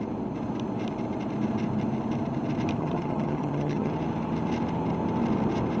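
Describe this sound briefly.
A vehicle running steadily, an even low rumble with no rise or fall in pitch.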